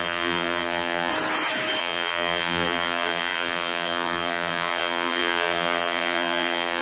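Active 2.0 electric pressure washer rinsing a car hood through a spray gun: the water jet hisses steadily against the painted panel, with a faint steady whine in the noise.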